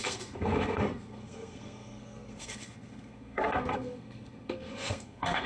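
A metal tea tin being handled: its lid scrapes and clicks about half a second in, the tin knocks down on the countertop, and near the end comes a quick run of rattling clicks as the lid is worked off.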